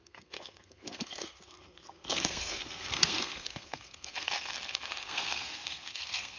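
Dry fallen leaves crackling and rustling under a hand that digs through the leaf litter and pulls a porcino mushroom out of the ground. Scattered soft crackles come first, then louder continuous rustling from about two seconds in.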